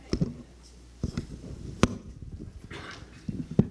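Microphone handling noise: a few dull thumps and two sharp clicks, about a second apart, as a handheld microphone is moved and set back into its stand, over a low hum from the sound system.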